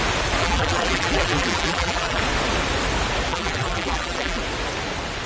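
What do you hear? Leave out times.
Steady rain falling, slowly fading out.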